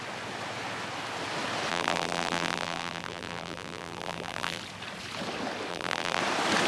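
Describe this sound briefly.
Small waves breaking and washing up a sandy beach.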